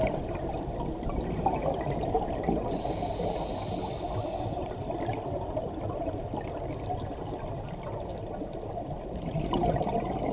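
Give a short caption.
Underwater ambience on a scuba dive.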